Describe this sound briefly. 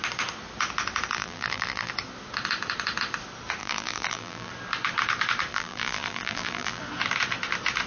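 XOX70 tenkeyless mechanical keyboard with an aluminium plate and Guaiguai switches being typed on.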